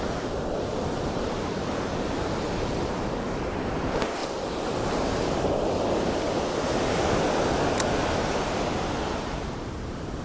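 Ocean surf breaking and washing up the beach, a loud steady rush that swells in the middle, with wind buffeting the microphone.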